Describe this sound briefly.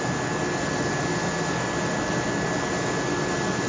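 A Kintetsu 7000 series electric train standing at an underground platform, its on-board equipment running with a steady hum and a thin, steady high whine.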